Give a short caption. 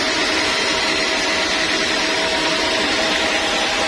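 Vertical band saw mill cutting lengthwise through a teak log: a steady rasp of the blade in the wood over the running machine, with a steady whine.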